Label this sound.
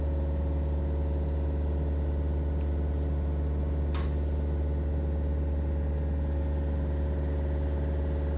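excavator engine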